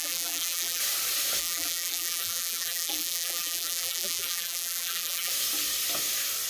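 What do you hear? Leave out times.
Diced bacon sizzling as it fries in a stainless steel pot, with a spoon stirring it and knocking against the pot now and then.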